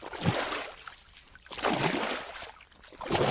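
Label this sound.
water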